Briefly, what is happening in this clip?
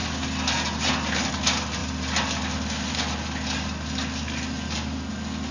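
Deutz-Fahr tractor engine running steadily under load while a McConnel hedge cutter's flail head spins and chews through hedge branches with continuous crackling and snapping.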